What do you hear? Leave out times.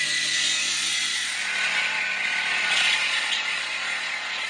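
Cordless power tool cutting through the steel shell of a pressure tank, throwing sparks.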